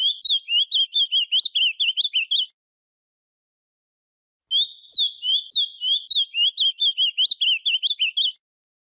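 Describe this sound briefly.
Male ultramarine grosbeak (azulão, Cyanoloxia brissonii) singing.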